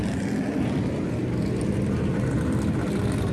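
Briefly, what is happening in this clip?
Vintage V8 race car engines, a first-generation Chevrolet Camaro and a Ford Mustang Shelby GT350, rumbling at low speed as the cars pull away.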